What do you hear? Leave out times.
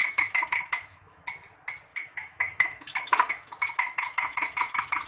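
Metal spoon beating chocolate mug-cake batter in a ceramic mug.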